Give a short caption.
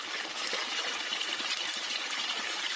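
Water splashing and sloshing in a basin as a capuchin monkey paddles its hands in it, over a steady watery hiss, with occasional sharp knocks and clinks.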